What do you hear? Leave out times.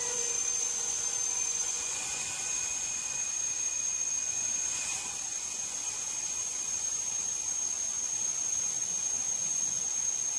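CNC router spinning a 1/4" end mill as it mills a pocket in Iroko hardwood, a steady high-pitched whine.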